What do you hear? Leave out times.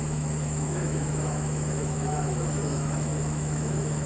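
Steady high-pitched chirring of night insects, such as crickets, unbroken throughout, over a low steady hum, with faint distant voices.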